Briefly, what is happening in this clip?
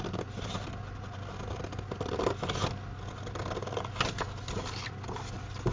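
Scissors cutting through a sheet of A4 paper, with irregular snips and paper rustling, over a steady low hum.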